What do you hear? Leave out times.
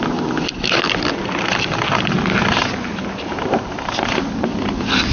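Irregular crunches and crackles of boots stepping on thin snow.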